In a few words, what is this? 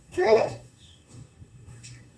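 child voice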